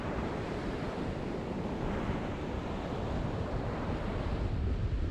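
Ocean surf washing in steadily, with wind buffeting the microphone in a low rumble.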